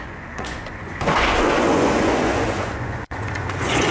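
A sliding screen door rolling along its track about a second in, a sudden start followed by about two seconds of rolling noise that stops abruptly. Under it, steady rain on a tin roof.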